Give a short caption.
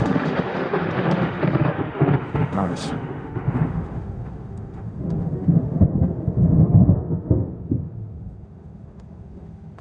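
Thunder from close cloud-to-ground lightning: about six loud claps, each starting suddenly and rolling on as a long rumble.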